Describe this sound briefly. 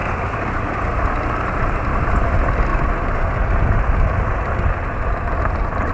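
Motorcycle riding over a cobblestone road: the engine running steadily under constant wind noise and tyre rumble.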